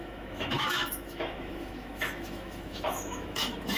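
A perforated metal ladle turning cooked biryani rice in an aluminium pot: a few soft scrapes and rustles against the pot's side, the loudest about a second in. The rice is being lifted gently from the edge so the grains don't break.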